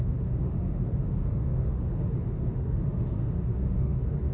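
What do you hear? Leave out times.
Steady low rumble of a car driving on a motorway, heard from inside the cabin.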